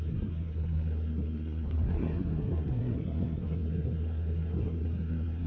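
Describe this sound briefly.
Motorcycle engine running while ridden, heard from the rider's position; its note rises and falls with the throttle and gear changes.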